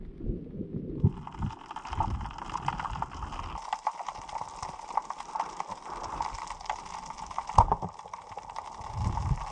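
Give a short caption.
Underwater water noise heard through a diving camera's housing: low gurgling rumbles and bumps of water movement.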